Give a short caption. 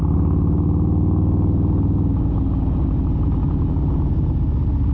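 Harley-Davidson Milwaukee-Eight V-twin touring motorcycle running loud on the move, pulling away in first gear with no clutch lever as the Rekluse automatic clutch takes up drive.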